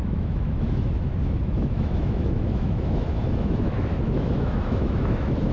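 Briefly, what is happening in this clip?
Steady rumble of road and wind noise from a car driving along.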